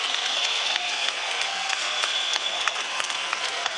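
Boxing arena crowd applauding steadily, many hands clapping together.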